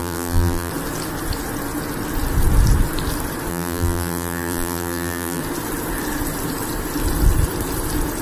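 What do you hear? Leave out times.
Batter-coated fish pieces shallow-frying in hot mustard oil in a pan: a steady sizzle as more pieces are laid in, with a few low bumps.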